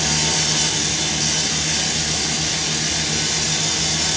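Power saw running steadily as firefighters cut into the steel body of a burning garbage truck to open it up.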